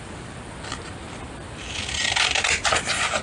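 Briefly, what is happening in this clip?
Scissors cutting through printed paper in runs of snips, with the paper rustling as it is turned.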